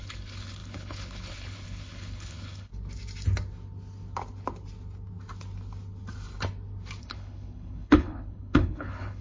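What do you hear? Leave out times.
Kitchen handling sounds on a granite countertop as yoghurt and muesli are set out in plastic containers.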